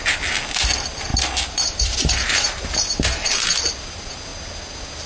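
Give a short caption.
Small bell on a cat's feather toy jingling in short irregular bursts as the cat bats and bites at it, with soft knocks of the toy on a wooden floor.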